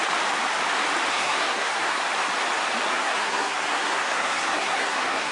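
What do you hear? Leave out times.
Shallow river rushing over rocks through rapids: a steady, even rush of water.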